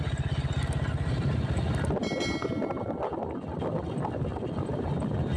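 Vehicle moving along an open road: continuous engine and road noise with heavy, fluctuating low rumble from wind buffeting the microphone. A brief faint high tone comes in about two and a half seconds in.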